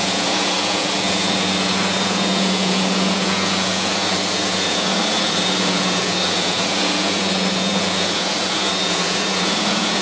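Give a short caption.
Festool Rotex RO 125 sander running in rotary (disc) mode, 80-grit paper on a hard pad grinding down rough, unjointed purpleheart. A dust extractor draws at full suction through the attached hose. Steady, loud running with a constant hum and a strong sanding hiss.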